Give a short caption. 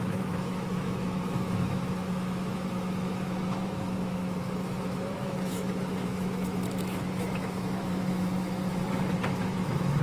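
Hyundai crawler excavator's diesel engine running steadily under load as its bucket digs into a rocky slope. Scattered knocks and clatter of rock and stones come through at irregular moments.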